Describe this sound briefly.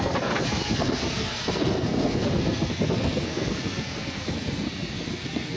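Wind rushing past a moving car and buffeting the microphone, mixed with steady road noise from the tyres and engine.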